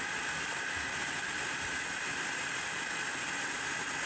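Electric food processor motor running steadily, its blade spinning through a creamy sauce, with a steady high motor whine over a whirring hiss.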